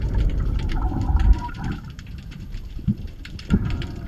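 Muffled underwater water noise picked up through an action camera's waterproof housing as it moves through a kelp forest: a low rumbling swash for the first second and a half, then quieter, with scattered small clicks and two dull knocks near the end.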